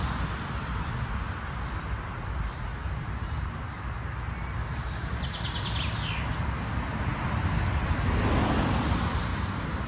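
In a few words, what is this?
traffic noise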